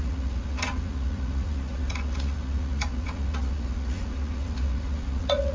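Light, irregular metallic clicks and taps as steel valve keepers and a tool are worked onto a valve stem and retainer in an aluminium Ecotec L61 cylinder head, with the spring held down by a lever-type valve spring compressor. Near the end one brighter metal tap rings briefly.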